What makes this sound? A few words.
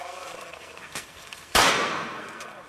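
gunshot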